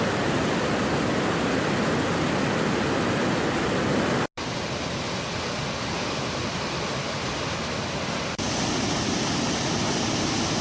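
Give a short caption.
Waterfalls and rapids on a river in spate, water pouring over rock ledges: a loud, steady rush of water.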